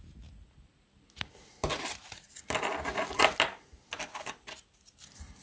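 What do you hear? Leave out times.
3D-printed plastic speaker rings handled and set down on a tabletop: faint scattered clicks, taps and scraping.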